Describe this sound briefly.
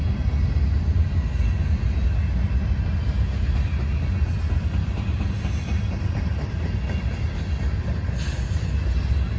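Freight train of flatcars loaded with large steel pipe rolling steadily past at close range: a continuous low rumble of wheels on rail.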